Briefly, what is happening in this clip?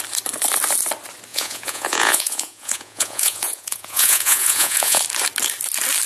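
Cardboard shipping box being pulled and torn open by hand: irregular crinkling and tearing.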